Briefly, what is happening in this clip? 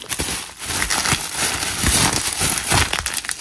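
Bubble wrap crinkling and crackling irregularly as hands open a bubble wrap pouch and slide a plastic-sleeved bag out of it.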